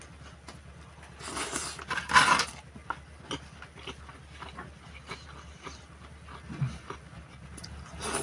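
Instant noodles being eaten: a long loud slurp about one and a half seconds in and a shorter slurp near the end, with soft chewing and small mouth clicks between them.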